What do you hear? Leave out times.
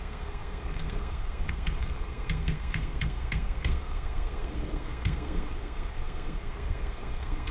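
Typing on a computer keyboard: irregular key clicks as a username and password are entered.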